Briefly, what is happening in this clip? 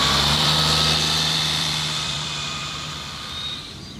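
A school bus driving past: its engine hum and road noise swell.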